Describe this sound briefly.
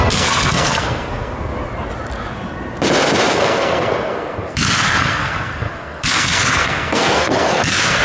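Aerial fireworks going off.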